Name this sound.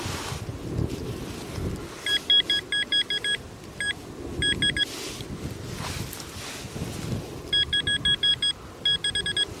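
pinpointer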